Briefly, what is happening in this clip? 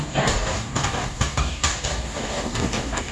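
A string of irregular light clicks and taps.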